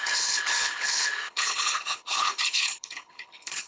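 MIG welding on steel square tubing: short bursts of crackling arc noise with gaps between them, in the manner of tack welds. Near the end come a few short sharp sounds.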